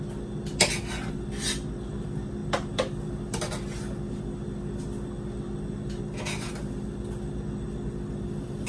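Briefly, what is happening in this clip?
A metal spoon scraping and knocking against a cooking pot and a plastic food container as cooked rice is spooned out.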